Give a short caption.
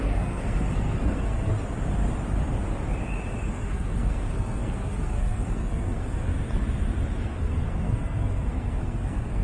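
Road traffic noise.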